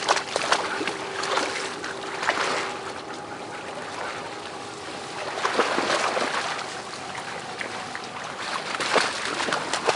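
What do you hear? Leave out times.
People wading through shallow marsh water and tall grass: boots sloshing and splashing in water and mud, with stems swishing against clothing, in an uneven walking rhythm.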